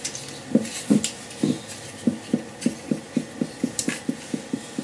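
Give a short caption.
Hand screwdriver turning screws into a 3D-printed plastic microscope stage, with small sharp clicks and knocks. There is a cluster of clicks early on.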